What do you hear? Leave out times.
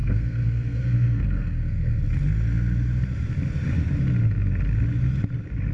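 ATV engine running close by, its pitch rising and falling again and again as the throttle is worked over uneven dirt trail, with frequent knocks and rattles from the machine jolting over bumps.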